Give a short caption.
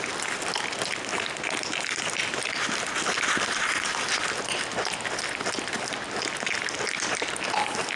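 Capybara biting and chewing a yam: soft, irregular crunching and small wet clicks as it gnaws the flesh.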